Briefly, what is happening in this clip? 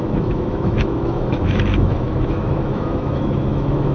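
A car's steady engine hum and tyre and road rumble inside the cabin while cruising at motorway speed.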